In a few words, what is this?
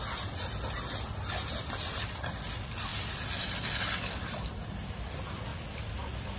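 garden hose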